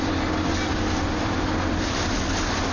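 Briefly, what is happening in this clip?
Leyland Olympian double-decker bus's diesel engine running steadily at cruising speed, heard inside the cabin as a low drone over road noise.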